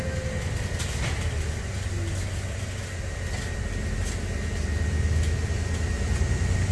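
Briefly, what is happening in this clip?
Alexander Dennis Enviro 400 MMC double-decker bus heard from inside while on the move.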